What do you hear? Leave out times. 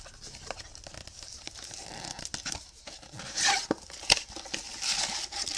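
A cardboard trading-card blaster box being opened and tipped, its wrapped card packs crinkling and rustling against each other and the box, with a few sharp clicks and taps.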